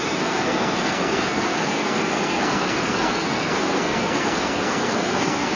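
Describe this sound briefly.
Fast, muddy river flowing over rapids: a steady rush of water with no change throughout.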